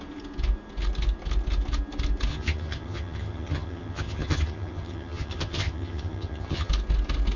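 Typing on a computer keyboard: clusters of quick keystrokes, with a sparser stretch in the middle and a dense run near the end.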